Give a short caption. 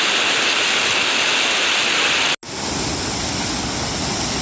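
Steady rush of fast-flowing floodwater, a swollen stream churning over rocks and grass.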